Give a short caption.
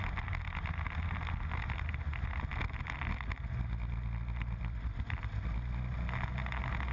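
Rotax Max 125cc single-cylinder two-stroke kart engine, heard from a camera on the kart.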